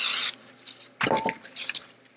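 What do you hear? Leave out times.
Socket ratchet wrench clicking as it turns a fastener inside a cast metal motor housing, with scattered clinks and knocks of tools on metal.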